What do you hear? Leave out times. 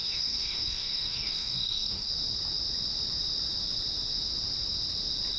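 Steady high-pitched chorus of insects.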